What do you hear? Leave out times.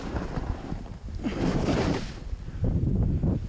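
Wind buffeting a GoPro's microphone as a snowboard rides fast down a steep slope.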